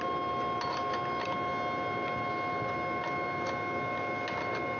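A few faint, irregular metallic clicks as a scrench socket turns and tightens a chainsaw's guide-bar stud nuts, over a steady electrical hum.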